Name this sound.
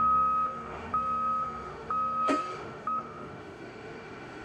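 reversing alarm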